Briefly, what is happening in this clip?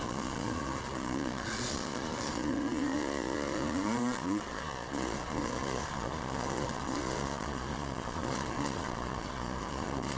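300 cc two-stroke dirt bike engine riding a trail, the revs rising and falling over a steady rough noise.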